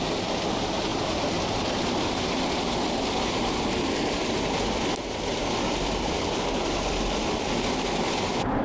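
Water gushing from an outfall in a wooden dock bulkhead and splashing into the river below: a steady rush, with a single click about five seconds in.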